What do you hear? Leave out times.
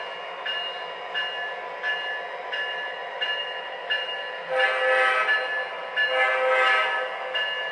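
MTH Proto-Sound 3.0 sound system in an O scale Norfolk Southern SD50 model playing locomotive sounds through its speaker as the train passes.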